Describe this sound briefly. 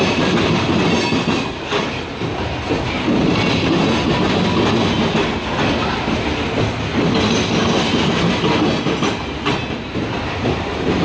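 Open-top coal gondola cars of a slow freight train rolling past.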